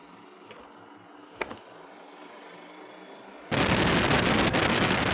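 A quiet stretch with a single faint click. About three and a half seconds in, loud wind rush and motorcycle riding noise start abruptly on the rider's microphone.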